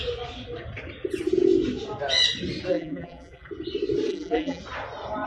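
Domestic fancy pigeons cooing, with two longer low coos, one about a second in and another about three and a half seconds in, and shorter higher calls between them.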